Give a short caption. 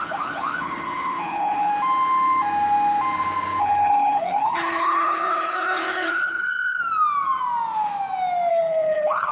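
Emergency vehicle sirens on fire engines running on an emergency call, cycling through a fast yelp, a two-tone hi-lo and a rising-and-falling wail.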